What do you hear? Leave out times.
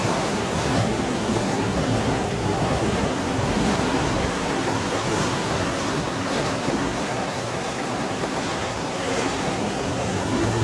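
Ocean surf breaking and washing over a rocky shore: a steady, loud rush of water.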